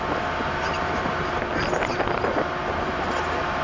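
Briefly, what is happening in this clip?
Steady drone of a ship's running machinery, a constant hum of several held tones over a noisy rumble.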